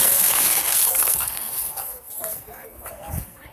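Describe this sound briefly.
Chatter of people at a busy outdoor market, with scattered clicks and knocks.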